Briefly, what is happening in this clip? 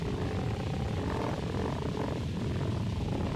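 Gorenoise: a loud, unbroken wall of heavily distorted harsh noise over a deep, low rumble.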